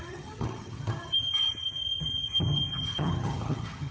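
A single long, steady, high-pitched tone, like a buzzer or whistle, sounding for nearly two seconds from a little over a second in. Two dull thuds, such as a basketball hitting the turf floor, follow near the end.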